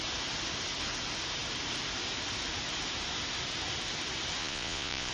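Stainforth Force on the River Ribble: a steady rush of white water pouring over stepped limestone ledges into a pool.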